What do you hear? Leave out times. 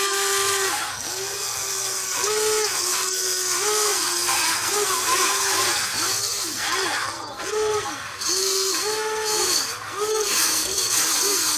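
Huina 580 RC excavator's electric motors whining as the boom and bucket move, the pitch stepping up and down with each movement, over a steady high gear hiss.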